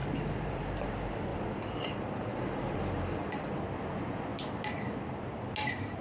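A metal spoon stirring a batter in a glass mixing bowl, with scattered clinks and scrapes against the glass; the sharpest clink comes about five and a half seconds in, and a brief low sound follows near the end.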